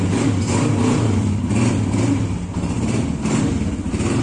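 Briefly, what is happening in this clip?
Honda motorcycle's single-cylinder engine starting up suddenly and running in neutral.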